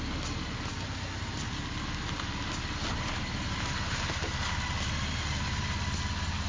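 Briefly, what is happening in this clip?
Toyota LandCruiser 4WD engine rumbling at low revs as it crawls slowly through a deep rutted dirt washout.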